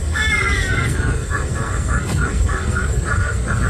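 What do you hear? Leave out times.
Birds calling over a steady low rumble.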